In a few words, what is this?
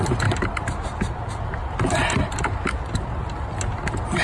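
ratchet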